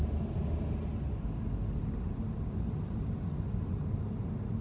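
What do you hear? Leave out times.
Car driving: a low engine and road rumble.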